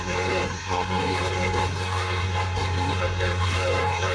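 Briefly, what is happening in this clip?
Indonesian tour bus 'telolet' multi-tone air horn playing a tune of short tooted notes that step from pitch to pitch.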